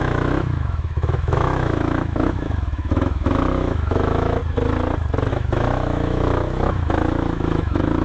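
Yamaha WR155R motorcycle's single-cylinder engine running loud and steady while riding a rough off-road trail, with frequent short knocks and rattles.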